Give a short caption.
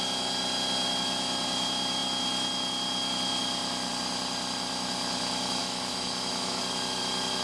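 Husky 33-gallon air compressor running steadily as it fills its tank from empty toward 50 PSI: an even mechanical drone with a thin high whine above it.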